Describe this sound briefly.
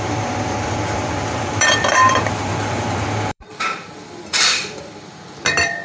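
Cookware clinking.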